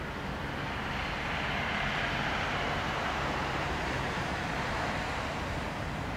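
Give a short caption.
An inland motor tanker barge passing on the river: a steady low engine rumble under the rush of its wash.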